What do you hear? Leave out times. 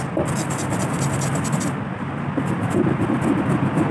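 Rubber brayer rolled through tacky printing ink on an ink slab.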